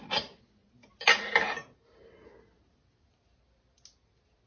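Metal parts of an NP207 transfer case being handled by hand: a few short clinks and a brief scrape in the first two seconds, then a couple of faint ticks near the end.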